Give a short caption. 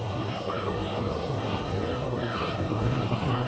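Steady wash of sea surf.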